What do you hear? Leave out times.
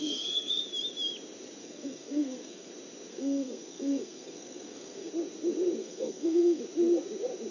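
A pair of great horned owls hooting back and forth in a courtship duet, one voice deeper than the other, with many hoots in quick series.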